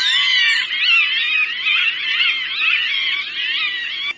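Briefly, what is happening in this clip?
Recorded hawk calls played to scare off other birds.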